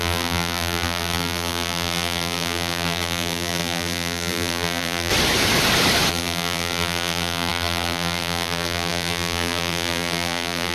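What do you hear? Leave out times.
Small waves washing up onto a sandy beach in a steady wash of surf, with wind on the microphone.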